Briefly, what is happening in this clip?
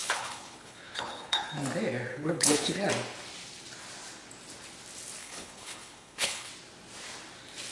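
Soft handling sounds of raw chicken being basted with oil.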